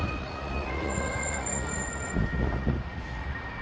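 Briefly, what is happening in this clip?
Wind rushing over the microphone with road and traffic noise while a bicycle is ridden through city traffic, with a few thin, steady high whining tones on top.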